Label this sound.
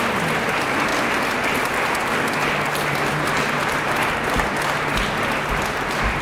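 audience applause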